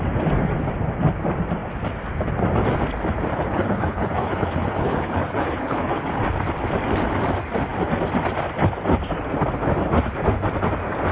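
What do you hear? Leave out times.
Whitewater rushing and spraying over a stand-up paddleboard's nose-mounted camera as the board rides a breaking wave, with wind buffeting the microphone. It makes a loud, continuous rushing hiss over a deep rumble.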